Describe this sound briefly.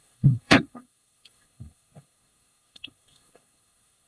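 Mostly quiet, with a few brief, scattered clicks and soft thumps.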